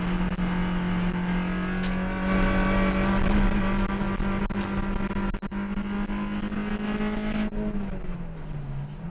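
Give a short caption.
Suzuki Swift cup race car's engine, heard from inside the cabin at racing pace: held at high revs on the throttle.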